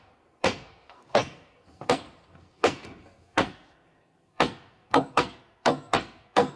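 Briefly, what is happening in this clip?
Hammer blows on wooden wall framing.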